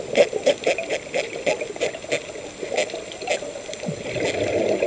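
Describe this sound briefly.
Underwater breathing through a scuba regulator.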